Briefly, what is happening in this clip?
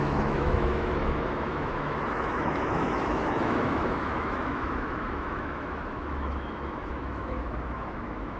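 City street traffic: a motor vehicle passes.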